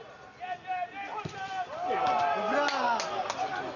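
Shouted calls from players and onlookers at a football match, with several sharp knocks near the middle and end.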